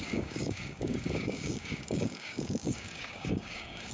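Spinning reel being cranked, its gears and handle making a repeating mechanical whir, with uneven knocks about two to three times a second.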